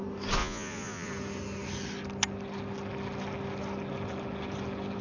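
A distant engine drones steadily. About half a second in comes a swish and a whir that falls in pitch, as a fishing line is cast and peels off the reel, then a sharp click about two seconds later.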